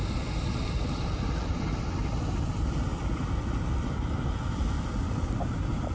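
Steady low rumble of a diesel pusher tug passing on the river as it pushes a barge convoy.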